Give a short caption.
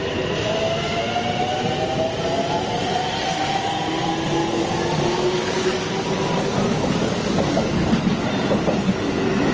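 Aonami Line 1000-series electric train pulling out and accelerating.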